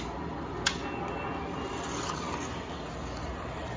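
Lionel O-gauge model trains and a slot car running on their tracks, a steady rumbling, with two sharp clicks in the first second.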